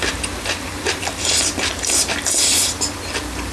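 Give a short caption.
A person eating a stir-fry of lettuce with chopsticks.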